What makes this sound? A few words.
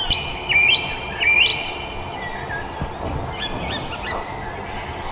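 birds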